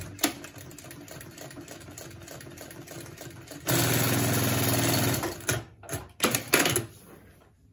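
Consew 2206RB direct-drive walking-foot lockstitch machine sewing through heavy upholstery material, running steadily at a moderate stitching speed. About three and a half seconds in it gets much louder for roughly two seconds, then stops, followed by a series of sharp clicks and knocks.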